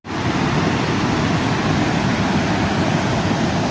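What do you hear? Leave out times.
Waterfall water rushing as a steady noise.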